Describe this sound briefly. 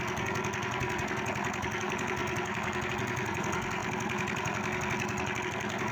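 LD 25 hp single-cylinder diesel engine running steadily with a fast, even knocking beat while it belt-drives a water pump.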